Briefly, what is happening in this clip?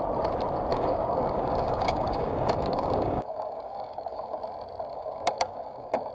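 Rolling noise of a vehicle coming down a gravel dirt road: a loud, steady rush with scattered clicks and rattles from the loose surface.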